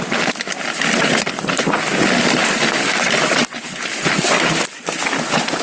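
Mountain bike rolling down a rocky dirt singletrack: tyres crunching over dirt and stones, with irregular rattles and knocks from the bike.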